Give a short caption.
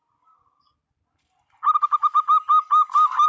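Zebra dove (perkutut) singing.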